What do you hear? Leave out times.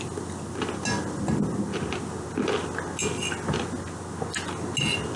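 Eating a chicken Caesar salad: a fork clicking and scraping against the dish in scattered taps, with quiet chewing.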